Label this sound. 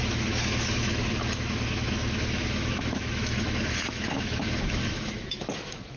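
engine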